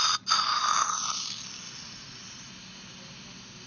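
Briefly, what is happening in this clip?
Surgical suction hissing steadily.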